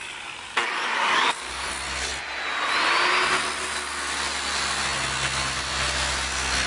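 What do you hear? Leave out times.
Electric disc sander with a coarse 24-grit disc: its whine falls as it coasts down.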